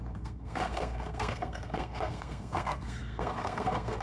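Stiff paper being bent and handled, giving a run of short, crisp rustles and ticks.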